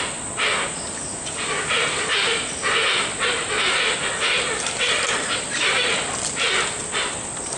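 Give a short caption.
Tropical forest ambience: a dense, continuous chorus of short, rapid animal calls with a steady high-pitched whine behind it.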